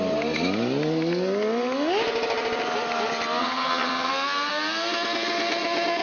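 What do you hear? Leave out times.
Sport motorcycle engine revved up and down rapidly during stunt riding.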